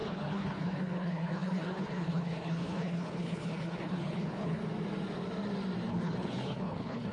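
Engines of several small banger-racing hatchbacks running together in a pack as they race around a shale oval. The engine noise is loud and steady.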